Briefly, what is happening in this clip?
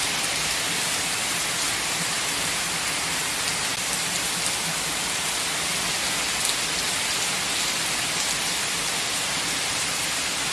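Steady rain falling on conifer trees: a constant, even hiss with no lulls.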